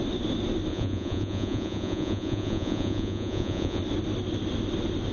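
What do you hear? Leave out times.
Light aircraft engine running steadily in cruise flight, with wind rushing over the microphone.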